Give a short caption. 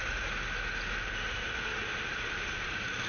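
Indoor go-kart running, heard from a camera mounted on the kart, with a steady drone and low rumble.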